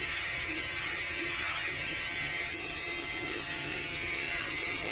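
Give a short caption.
Electric hair clipper buzzing steadily as it is run through hair on the side of the head.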